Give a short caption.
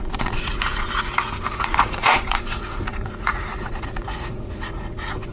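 Plastic housing of a remote-controlled mains socket being handled and pressed back together.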